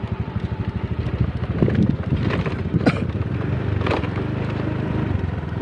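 Small motorcycle engine running at low speed along a rough dirt path, with a few knocks between about one and a half and four seconds in.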